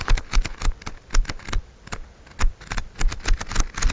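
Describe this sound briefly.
Paper pages of a printed book flipping over in quick succession, a rapid, uneven run of crisp flaps and ticks.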